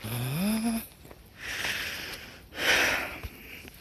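A man's short rising hum close to the microphone near the start, then two loud, rushing breaths.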